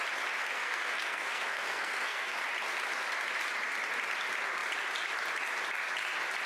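A large audience applauding, a dense and steady round of clapping.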